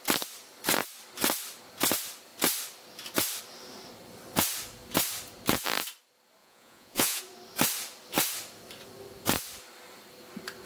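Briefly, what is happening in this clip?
Electric mosquito swatter's charged mesh arcing to a screwdriver tip.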